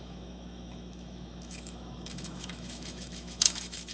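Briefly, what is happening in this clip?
Dry seasoning being sprinkled over a raw turkey in a foil roasting pan. A few faint ticks come first.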